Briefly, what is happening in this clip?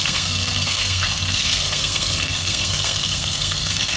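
Flour-dredged salt cod fillets frying in hot oil in a pan: a steady crackling sizzle.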